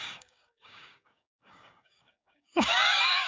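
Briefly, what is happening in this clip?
A man laughing hard at his own joke, caught by a headset microphone.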